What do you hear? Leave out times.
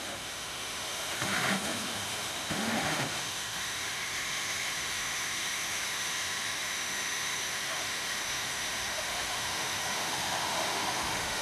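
Beyer Peacock narrow-gauge steam tank locomotive 'The Earl' standing with steam hissing steadily.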